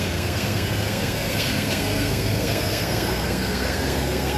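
Diesel engine of an intercity coach running as the bus pulls away past, a steady low hum.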